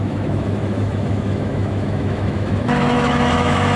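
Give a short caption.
New Holland FX450 forage harvester chopping corn: engine and cutterhead running steadily under load, with tractor engines alongside.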